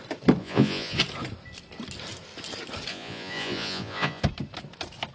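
Scattered clicks and knocks of a car door being handled and someone climbing into the car, with a heavier thump about four seconds in.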